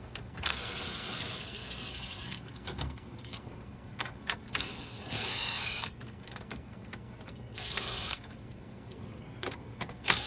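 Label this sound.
power tool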